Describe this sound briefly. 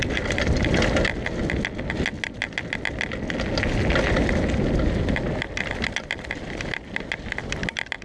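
Mountain bike riding fast down a dirt and gravel trail: tyres crunching over the surface and the bike rattling and clicking over the bumps, with low rumbles that swell and fade.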